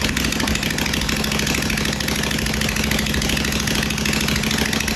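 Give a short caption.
Kawasaki FS600V V-twin mower engine running steadily, its sound cutting in abruptly and holding an even, fast pulse.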